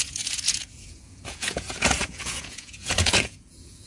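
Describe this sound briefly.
Clear plastic wrapping on a carbon cabin air filter crinkling and tearing as it is unwrapped and handled, with a few sharp knocks.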